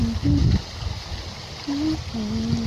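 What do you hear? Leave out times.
Shallow water trickling and splashing over stones in a small man-made rock-lined stream, a steady hiss.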